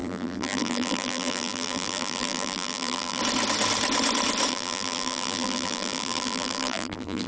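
Singer Featherweight 221K sewing machine running steadily at speed and stitching through fabric: the electric motor's whine under a rapid, even needle clatter. It starts about half a second in and stops abruptly near the end, followed by a few light handling clicks.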